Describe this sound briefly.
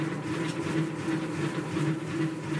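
Hobart H600 60-quart commercial planetary mixer running.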